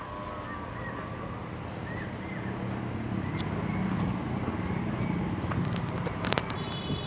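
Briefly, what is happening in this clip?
Outdoor ambience.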